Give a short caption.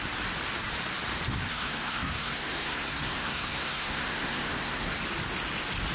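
Heavy rain falling in a steady, even hiss, with water gushing out of a drainpipe and splashing onto the ground.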